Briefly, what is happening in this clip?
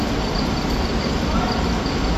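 Night insects chirping in an even, repeating pulse, over a low steady rumble.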